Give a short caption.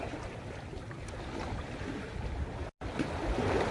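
Sea water washing against breakwater rocks, a steady wash with a low rumble.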